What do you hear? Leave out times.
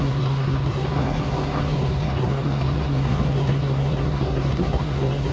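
Helicopter engine and rotor noise heard inside the cabin in flight: a loud, steady drone with a strong low hum and a fast pulsing underneath.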